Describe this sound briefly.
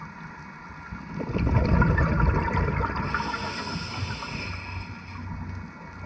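Scuba diver's exhaled bubbles from the regulator gushing past an underwater camera housing.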